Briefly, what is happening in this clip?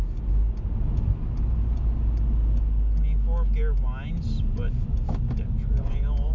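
Cabin of a 2004 Seat Ibiza 1.8 20-valve turbo on the move.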